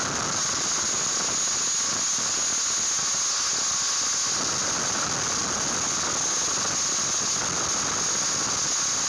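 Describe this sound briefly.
Handheld angle grinder running at speed with a steady high-pitched whine, its disc grinding against a metal ring held to it. The grinding noise swells and eases as the ring is pressed on and turned.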